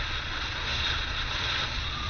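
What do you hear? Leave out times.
Honda XR 600 air-cooled single-cylinder four-stroke engine running under way on a trail ride.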